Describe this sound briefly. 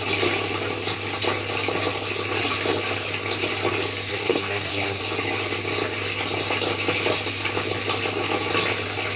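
Waterfall: steady rushing and splashing of falling water, full of small droplet splashes, with a steady low hum underneath.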